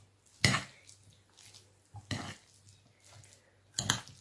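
Spoon stirring a mayonnaise-dressed rice salad in a ceramic bowl: three short strokes of the spoon through the salad and against the bowl, about a second and a half apart.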